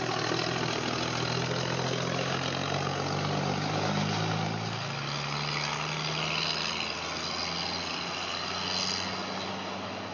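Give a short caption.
Ford 8210 Gen I tractor's six-cylinder turbo diesel running steadily while pulling a loaded trailer.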